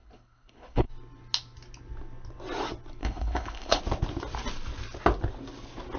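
Cellophane shrink-wrap being torn and peeled off a cardboard box of trading cards: crinkling and rustling plastic with a few sharp clicks.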